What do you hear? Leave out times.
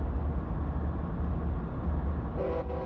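Diesel locomotive sound: a steady low engine rumble.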